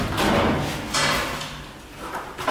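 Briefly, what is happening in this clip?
A fibreglass stepladder being carried and set down inside an empty steel shipping container, with footsteps on the container floor.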